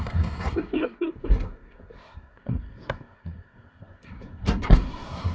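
Irregular knocks, bumps and rubbing of a camera being handled, with a loud bump about four and a half seconds in and brief bits of voice at the start.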